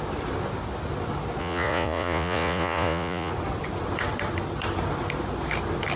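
Small plastic toy pieces being handled, a miniature makeup-brush set in its plastic stand: a soft rustle, then several sharp, light plastic clicks.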